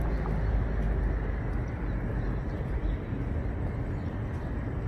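Steady low rumble of city street traffic, with a sharp click right at the start.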